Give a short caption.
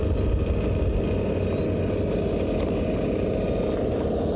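Traxxas TRX-4 RC crawler's Hobbywing Fusion Pro brushless motor and drivetrain running as the truck drives over gravel.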